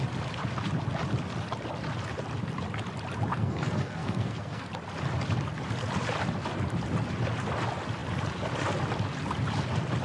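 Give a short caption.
Wind buffeting the microphone as a steady low rumble, over the wash of small waves at the shoreline.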